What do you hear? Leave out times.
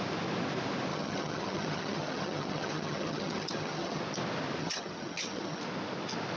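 Shallow river flowing over rocks, a steady rushing hiss.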